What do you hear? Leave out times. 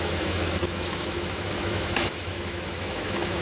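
Brownie batter being mixed by hand in a steel bowl as flour goes in, under a steady low hum.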